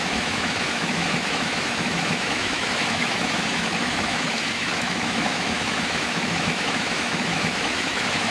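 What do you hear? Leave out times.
Falling water splashing in a steady, even rush.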